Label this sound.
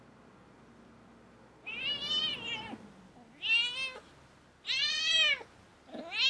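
cat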